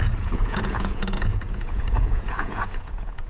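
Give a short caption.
Irregular clicking and rattling from the hang glider's frame and keel-mounted camera as the pilot holds and shifts the glider at launch, over a low rumble of wind on the microphone.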